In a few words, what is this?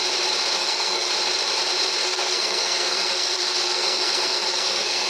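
coffee grinder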